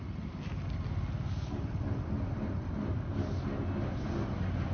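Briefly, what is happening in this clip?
A truck engine running steadily, a low rumble, with brief high hissing sounds scattered through.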